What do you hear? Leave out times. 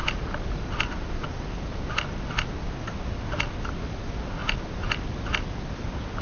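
Airsoft guns firing single shots at a distance: faint, sharp clicks at irregular intervals, often in quick pairs, over a steady low rumble.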